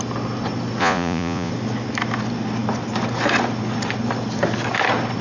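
A few short rustles and clicks of hands working a wire among a scooter's plastic panels and harness, the loudest two near the end, over a steady low hum.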